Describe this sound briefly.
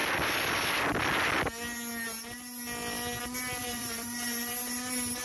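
A 12 V 775 DC motor grinder's abrasive disc cutting into a bundle of thin metal rods.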